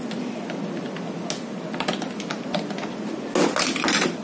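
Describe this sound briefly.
Sharp clicks and rattles of hard plastic being handled, in scattered bursts: the casing and snap-off battery cover of a TV remote control.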